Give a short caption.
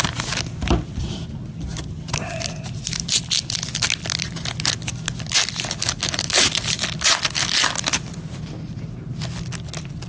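Plastic trading card pack wrapper being torn open and crinkled by hand.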